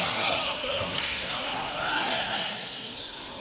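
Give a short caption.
Basketball bouncing on a hardwood gym floor amid players' shoes squeaking and shouted calls, in a large sports hall.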